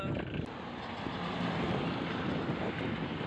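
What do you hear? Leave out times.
Wind buffeting the microphone over the steady rumble of highway traffic.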